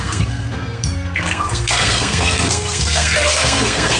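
Water splashing in a plastic basin as a hand swishes through it, then, from about two seconds in, a shower stream pouring steadily into the basin of water.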